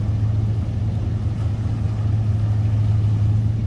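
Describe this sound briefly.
Outboard boat motor idling with a steady low hum.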